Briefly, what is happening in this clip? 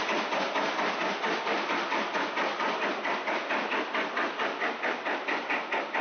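Steam locomotive 32424 Beachy Head, a two-cylinder Atlantic, working hard as it pulls a train of coaches away.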